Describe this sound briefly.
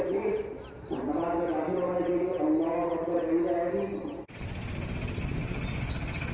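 A man's voice chanting in long, drawn-out tones.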